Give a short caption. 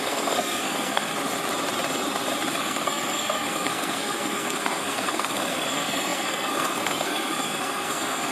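Electric hand mixer running steadily, its beaters whirring through butter and sugar being creamed in a stainless steel bowl.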